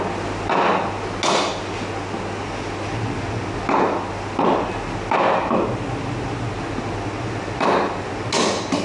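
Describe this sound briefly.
Heavy meat cleaver chopping mutton on a wooden butcher's block.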